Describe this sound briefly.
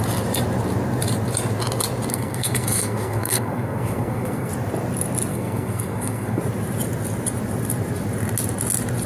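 Stiff printed cardstock being folded and pressed between the fingers: scattered light clicks and crackles as creases are pressed and the paper pieces are fitted together.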